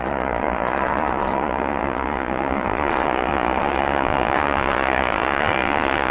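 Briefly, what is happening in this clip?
Airbus A380 on final approach, the roar of its four Rolls-Royce Trent 900 turbofans at approach power growing steadily louder as the airliner comes in low over the runway to land.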